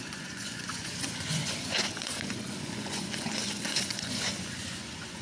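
Outdoor woodland ambience, a steady faint hiss, with a few sharp clicks or snaps about two seconds in.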